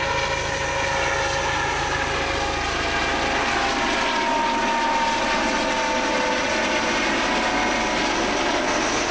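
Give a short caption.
MH-65 Dolphin helicopter flying past: a turbine and ducted tail-rotor whine over a regular rotor beat.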